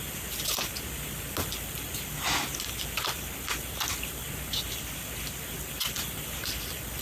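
Sparse light clicks and taps, about half a dozen spread out, from metal tweezers and fingers handling a strip of washi tape and laying it across a paper notebook page, with one soft rustle of the tape about a third of the way in.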